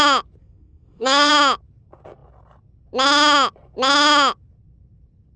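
Four short bleats, each about half a second long, with the pitch rising and then falling. The same call is repeated with the same shape each time.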